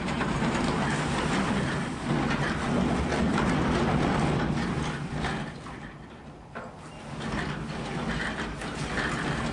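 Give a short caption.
Wheeled wooden chicken tractor being pulled over the ground: a steady rolling rumble with the frame rattling and clicking.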